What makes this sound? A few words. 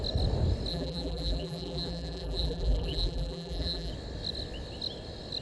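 cricket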